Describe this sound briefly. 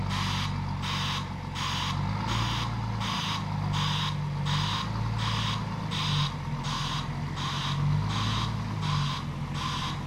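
Nissan Patrol's RD28 2.8-litre six-cylinder diesel engine running at low revs as the vehicle is reversed, its note rising and falling.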